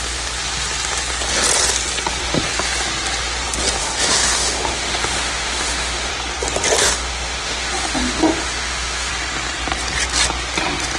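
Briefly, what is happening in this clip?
Sliced onions frying in oil, a steady sizzle, as handfuls of shredded cabbage are dropped into the pot, with scattered short rustles and knocks as the leaves land.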